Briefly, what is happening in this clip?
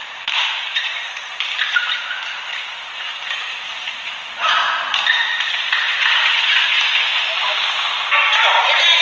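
Badminton rally in an arena: sharp racket strikes on the shuttlecock and shoe squeaks on the court over a steady crowd murmur.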